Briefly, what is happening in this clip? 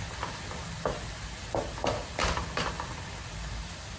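Wooden spatula stirring and scraping minced pork around a metal wok.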